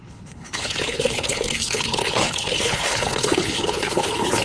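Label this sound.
running water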